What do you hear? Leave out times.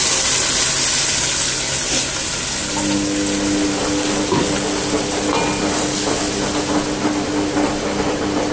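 Chopped red onions sizzling in hot olive oil in a pot, stirred with a wooden spoon, with a few sharp knocks.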